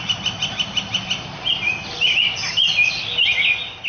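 Birdsong: a fast run of evenly repeated high chirps for the first second or so, then a jumble of varied chirping notes.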